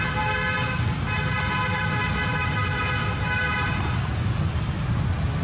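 A vehicle horn honking: a short honk, a brief break, then a long held honk of about two and a half seconds. A steady low rumble of traffic runs underneath.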